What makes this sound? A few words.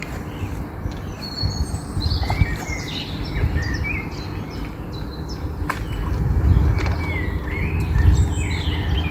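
birds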